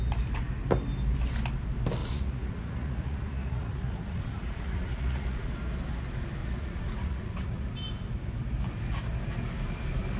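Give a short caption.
A steady low hum with a few faint clicks and rustles as cigarettes are pulled out of a cardboard cigarette pack.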